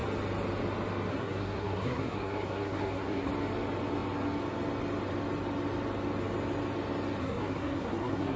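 Vacuum fryer machine running steadily: a constant hum from its vacuum pump and motors, with a steady tone that joins about two and a half seconds in.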